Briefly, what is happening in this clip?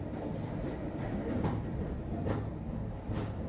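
Passenger train running on the rails: a steady low rumble with irregular sharp clacks of the wheels over the rail joints.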